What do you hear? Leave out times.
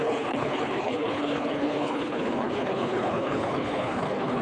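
USRA Modified dirt-track race cars' V8 engines running as several cars lap the oval, their pitch rising and falling continuously as they go down the straights and through the turns.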